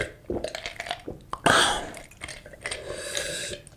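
Close-miked gulping of a drink from a glass mug: a run of short swallows, then a louder, longer gulp about one and a half seconds in, followed by a softer drawn-out swallowing sound.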